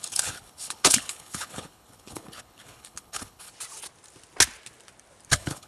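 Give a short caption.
Axe splitting firewood on a stump chopping block.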